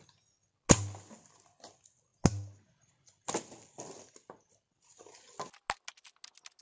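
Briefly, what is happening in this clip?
Dry leaves, twigs and brush crunching and rustling underfoot and under a hand tool as undergrowth is cleared, with a few sharp snaps and knocks.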